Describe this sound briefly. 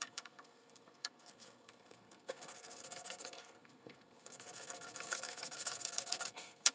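A chisel's bevel rubbed back and forth on the sharpening stone of an MPower FastTrack Mk2 guided sharpener, giving a steady gritty scraping in four long spells with short pauses between them, as the old chisel is ground toward its honing angle.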